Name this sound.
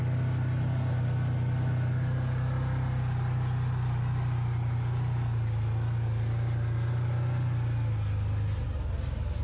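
UTV engine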